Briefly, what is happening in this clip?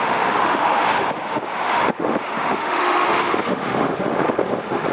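Wind buffeting the microphone over the drone of a light single-engine propeller plane flying overhead.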